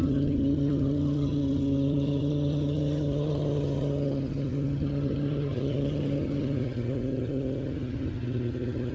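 Rusi Sigma 250 motorcycle engine pulling under acceleration, its pitch rising slowly for about five seconds. It drops briefly at a gear change around five seconds in, then rises again.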